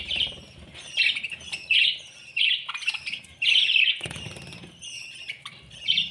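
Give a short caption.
A flock of budgerigars chirping and chattering nonstop while feeding.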